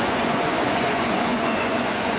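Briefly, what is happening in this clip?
Freight train of enclosed autorack cars rolling steadily past at close range: a continuous loud rumble of steel wheels on rail, with a thin, steady, high wheel squeal over it.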